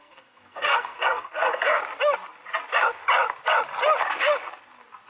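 Dog barking in a rapid run, about a dozen barks over some four seconds, starting about half a second in. A dull low thump near the end.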